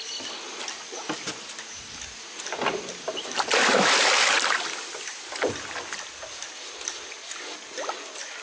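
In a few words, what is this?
water splash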